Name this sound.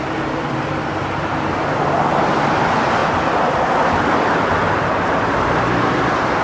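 traffic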